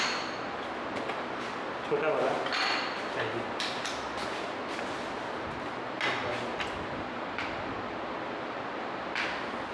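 Sharp metallic clinks with a brief ring as a paintbrush sweeps sand off a metal permeameter mould and knocks against the mould and its threaded tie rods: the loudest right at the start, another about three seconds in, and lighter clicks scattered after.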